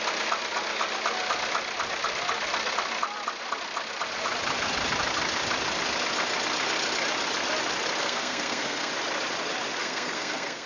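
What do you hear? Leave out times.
Vintage farm tractor engines running as the tractors drive past.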